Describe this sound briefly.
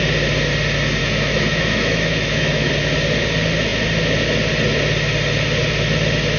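Steady drone of the B-25 Mitchell's twin Wright R-2600 radial engines and propellers in cruise, heard inside the cabin.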